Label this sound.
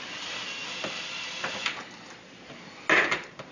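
cordless drill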